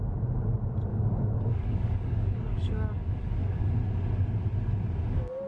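A car driving, heard from inside the cabin: a steady low road-and-engine rumble with tyre hiss that grows about a second in. A brief faint voice is heard midway.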